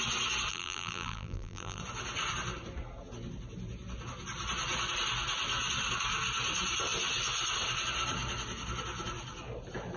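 Quick back-and-forth rubbing on drawing paper as the drawing is worked over, strong at first, easing off from about one and a half to four and a half seconds in, then strong again before fading near the end.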